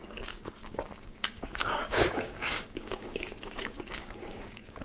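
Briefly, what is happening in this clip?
A man biting and chewing a soy-braised pork hock, picked up close by a clip-on microphone, in irregular bursts of mouthfuls.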